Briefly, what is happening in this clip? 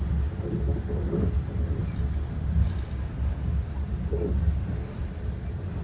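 Amtrak passenger train heard from inside the coach while moving at speed: a continuous low rumble and rattle of wheels on the rails.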